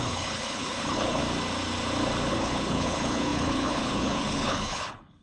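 Power drill running steadily for about five seconds on the carport's sheet-metal roof, spinning up with a brief rising whine at the start and stopping a little before the end.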